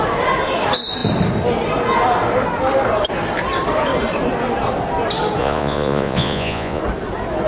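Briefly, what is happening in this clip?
Basketball dribbled on a hardwood gym floor, with spectators' voices and shouts echoing around a large gymnasium.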